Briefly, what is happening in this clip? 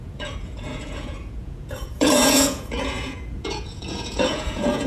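Electric violin bowed with harsh, scratchy strokes.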